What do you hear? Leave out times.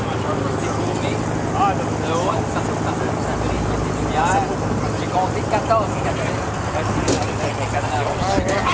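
An engine running steadily with a low, even hum, under scattered chatter from people nearby.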